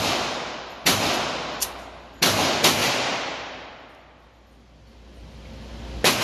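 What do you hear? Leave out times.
9mm Canik TP9 Elite SC pistol fired slowly shot by shot, roughly fifteen shots at an uneven pace with short gaps, some in quick pairs. Each shot is a sharp crack that rings out in the enclosed indoor range.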